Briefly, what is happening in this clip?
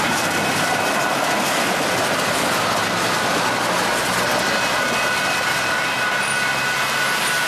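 SITEUR light rail train passing at close range.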